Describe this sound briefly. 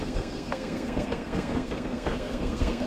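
Specialized Turbo Levo SL e-mountain bike ridden downhill over dry dirt singletrack, heard from a chest-mounted camera: steady tyre rumble with frequent clatter and rattle over rocks and bumps, a steady low hum, and wind on the microphone.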